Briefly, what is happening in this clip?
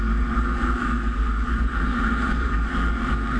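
Robinson R22 helicopter running close to the ground, its four-cylinder Lycoming piston engine and main rotor heard from a camera mounted on the outside of the airframe: a loud, steady mechanical drone over a heavy low rumble.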